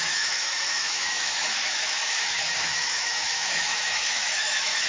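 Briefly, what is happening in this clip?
Hurricane Spin Scrubber, an electric rotary brush, running with its spinning head scrubbing cleaner into wet tile and grout: a steady high motor whine over a scrubbing hiss, the pitch wavering slightly.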